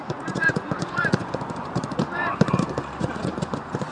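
Footballs being kicked in a quick passing drill on a grass pitch: an irregular run of dull thuds from foot striking ball, a few every second, mixed with footsteps.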